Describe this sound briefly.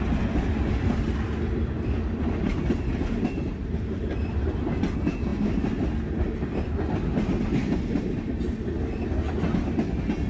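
Cars of a long freight train rolling past, their wheels clacking over the rail joints.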